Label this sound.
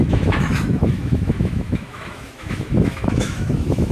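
crowd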